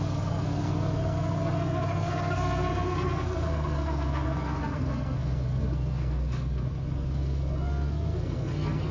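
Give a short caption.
Monster truck's engine running as the ride truck drives.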